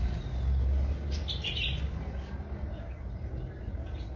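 A bird chirping briefly, a short high burst about one and a half seconds in, over a steady low rumble.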